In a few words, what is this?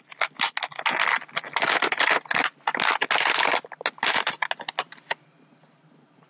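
plastic bag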